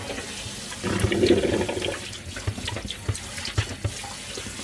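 Kitchen tap running onto a metal grill tray in a stainless steel sink as the tray is rinsed and scrubbed with a sponge, with scattered light clicks and knocks.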